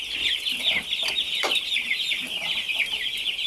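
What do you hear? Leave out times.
A large flock of broiler chicks peeping without a break, a dense chorus of many overlapping high chirps.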